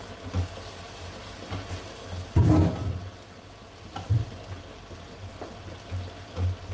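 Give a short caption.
Chicken strips sizzling in a hot frying pan while being stirred and turned with wooden spatulas.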